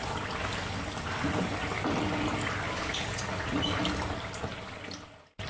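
Samosas deep-frying in hot oil: a steady sizzle, with a few clicks of a slotted spoon turning them in the pan. The sound cuts out briefly near the end.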